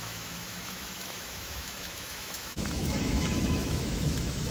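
Rain falling, as an even hiss. Partway through it cuts abruptly to a louder stretch with a strong low rumble under the rain.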